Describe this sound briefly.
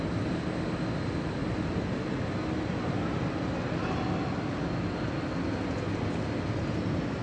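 Steady low hum and rumble inside a large railway station train shed, with electric regional trains standing at the platforms; no single event stands out.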